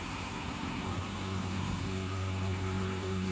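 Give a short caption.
Vibratory plate compactor running steadily, its small engine and vibrating plate tamping wet soil and gravel.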